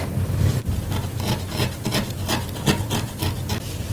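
Soft, irregular rubbing and scratchy rustling of core wool being squeezed and wrapped by hand around a small wire bird armature.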